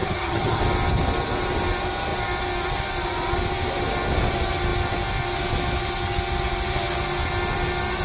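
DJI Spark quadcopter hovering in place: the steady, multi-toned whine of its four propellers, with light wind rumbling on the microphone.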